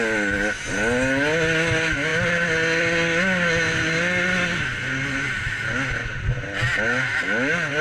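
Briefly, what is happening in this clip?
KTM 85 two-stroke motocross bike's engine, heard close up from the bike itself, revving up and dropping back again and again as the rider works the throttle and gears over the ruts and jumps.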